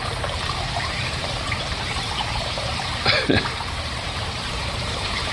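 Steady trickle of running water, with two short sharp sounds about three seconds in.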